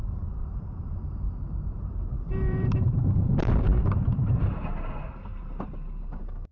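Dashcam audio of a car driving, a steady low rumble of engine and road noise; a short horn blast about two and a half seconds in, then a loud crash about three and a half seconds in as an SUV strikes the side of the car, with a second of crunching and scraping after the impact.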